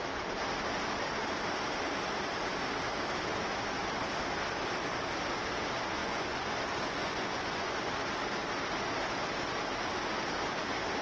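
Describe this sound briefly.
Mountain stream rushing steadily, a constant even roar of running water.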